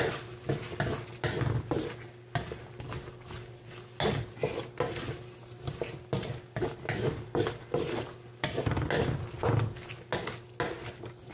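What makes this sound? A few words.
frying pan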